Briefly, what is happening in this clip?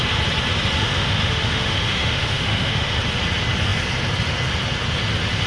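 A Case IH 8250 combine harvesting corn, with a tractor pulling a grain cart alongside: a steady, loud drone of heavy diesel engines.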